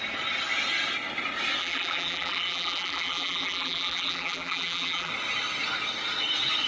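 Bachmann class 08 diesel shunter model's DCC sound decoder playing the shunter's diesel engine running as the locomotive moves off with a wagon, heard through the model's small speaker. The sound is steady and rattly, with little bass.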